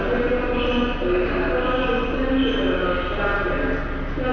Towarowa, Leszno, Polska - Passage under Train Station Platform
A passage under Train Station Platform. Recorded with Sound Devices MixPre 6-II and Lom Usi Pro.
województwo wielkopolskie, Polska, September 2021